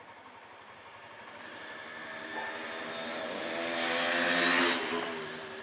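A motor vehicle passing along a street: its engine noise builds, is loudest about three and a half to four and a half seconds in, then fades, leaving an engine hum running at the end.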